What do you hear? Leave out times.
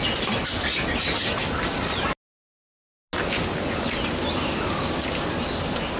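Small birds chirping in the background, many short falling chirps, with a few sharp clicks from pruning shears snipping the bonsai's shoots.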